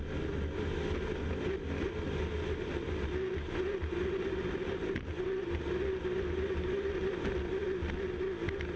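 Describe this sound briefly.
Grand Prix racing hydroplane's engine running hard at racing speed, heard from inside the cockpit, with a steady wavering drone over the rush of wind and water.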